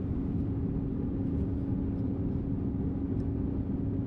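Steady low background hum of a laboratory room with a constant low tone, and a few faint light clicks from handling small plastic labware.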